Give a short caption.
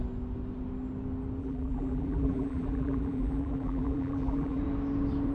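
Car engine and road noise while driving.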